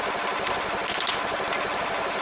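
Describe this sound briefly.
Wooden spatula clacking against a frying pan while tossing spaghetti.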